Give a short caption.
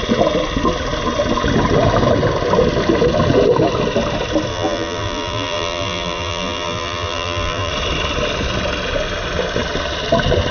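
Scuba divers' regulators venting exhaled air, heard underwater.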